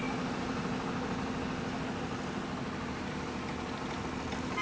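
A steady mechanical hum with a faint low drone, like engines or machinery running. Near the end, a sound of several high steady tones starts suddenly and holds.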